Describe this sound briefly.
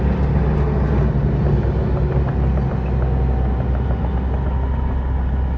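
Diesel engines of a mini bulldozer and dump trucks working: a steady low rumble, with the engine note rising and falling now and then.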